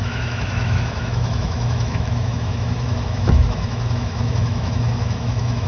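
Dehumidifier running: a steady low hum with airflow noise, and one light knock about halfway through.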